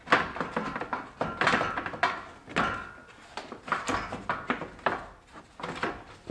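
Irregular knocks, clicks and scrapes of a hard plastic radiator cooling fan and shroud being worked into place in the engine bay.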